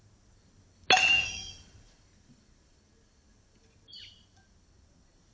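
A StringKing Metal 2 BBCOR metal baseball bat hitting a pitched ball once, about a second in: a sharp ping that rings and dies away within about a second. Two short bird chirps follow later.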